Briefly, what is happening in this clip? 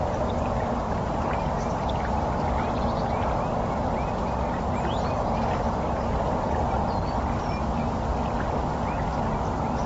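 River water rushing steadily, with faint, scattered chirps of small birds.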